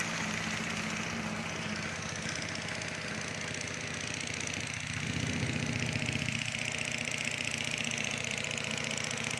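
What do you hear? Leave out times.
An engine running steadily at a constant speed, with a thick slurry of cow dung and water pouring from a pipe and splashing into a drum.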